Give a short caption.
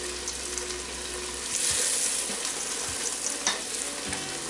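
Cornflake-coated fish fillets deep-frying in hot cooking oil in a stainless steel pot, a steady sizzle.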